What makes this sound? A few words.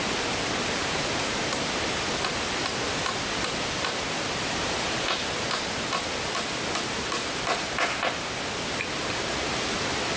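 woodworking blows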